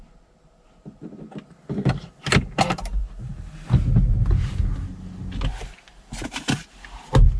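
Handling noises inside a car cabin: scattered clicks, rustles and knocks with quiet gaps, and one sharp, loud knock near the end.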